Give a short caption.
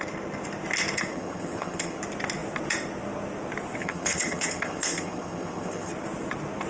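Irregular small clicks and clatters of copper contact strips and a hard black plastic housing being handled and fitted together while a service fuse connection block is reassembled, some clicks coming in quick little clusters.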